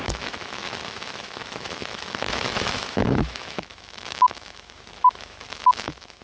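Film-leader countdown effect: a crackling hiss with scattered pops and a brief louder rush, then three short beeps of the same pitch, each under a second apart, as the countdown numbers run.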